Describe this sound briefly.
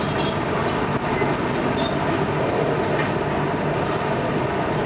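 Boat engine running steadily: a loud, even mechanical drone with no change in pace.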